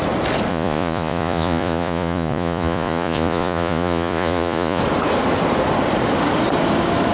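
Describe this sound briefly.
City street traffic noise: a steady rumble of road vehicles.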